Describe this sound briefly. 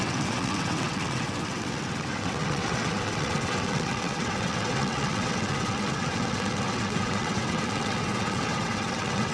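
Deutz-Fahr M2680 combine harvester running steadily under load, its engine and threshing machinery at work harvesting wheat. The noise is loud and even.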